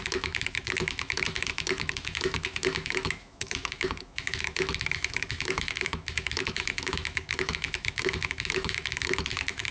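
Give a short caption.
Mode Sonnet mechanical keyboard typed on at a steady pace: a dense clatter of keystrokes from Glorious Panda tactile switches under PBT keycaps. The carbon fiber plate build is heard first.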